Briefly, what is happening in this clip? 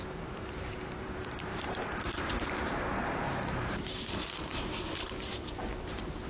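Fingers pressing and smoothing tart dough into small metal tart rings on a parchment-covered baking mat: soft rustling and crinkling of the paper and dough with scattered light clicks and taps as the metal rings are lifted and set down. A faint steady hum runs underneath.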